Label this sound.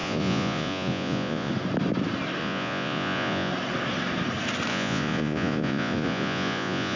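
engine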